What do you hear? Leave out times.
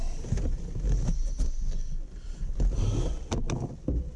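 Close, rumbling handling noise as an arm rubs near the microphone, with scattered sharp clicks and knocks from plastic fuel-line quick-connect fittings being worked loose on top of an in-tank fuel pump module.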